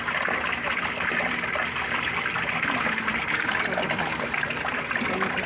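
A hose pours a steady, fast stream of water into a shallow tank of live tilapia, splashing continuously on the surface. The flow keeps fresh water moving so the fish stay alive.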